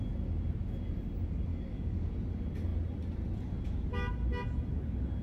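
A car horn gives two short toots in quick succession about three and a half seconds in, over a steady rumble of street traffic.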